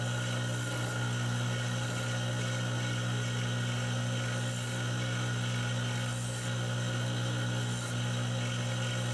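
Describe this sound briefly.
Small benchtop wood lathe running steadily with a constant motor hum, while a hand-held turning chisel cuts the spinning wooden workpiece, adding a steady scraping hiss that brightens a little now and then.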